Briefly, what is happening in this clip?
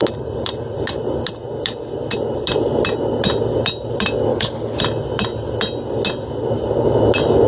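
Hand hammer striking a 3/16-inch A36 steel plate over the horn of a steel anvil, as the plate is forged into a curved collar.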